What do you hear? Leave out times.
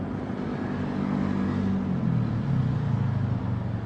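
Light road traffic passing, with motorcycle and car engines humming.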